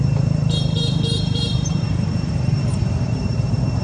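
Steady low rumble of traffic noise with a faint high drone above it. About a second in come four quick high-pitched chirps.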